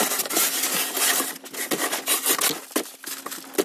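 Raindrops tapping irregularly on the cabin roof: scattered light taps, with one louder knock about three seconds in. A faint steady hum sits underneath.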